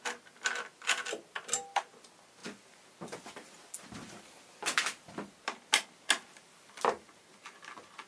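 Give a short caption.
Scattered clicks, knocks and plastic rattles of hands and a screwdriver working loose the plastic air box of a Predator 3500 generator.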